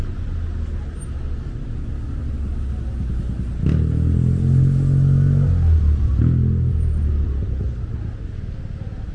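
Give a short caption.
Street traffic.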